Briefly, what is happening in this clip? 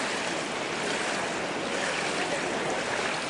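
Steady splashing and churning of pool water from a swimmer doing breaststroke kicks on her back in an indoor pool.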